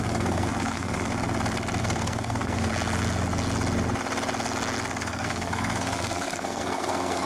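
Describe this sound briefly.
Robinson R22 helicopter hovering low, its piston engine and rotor running steadily.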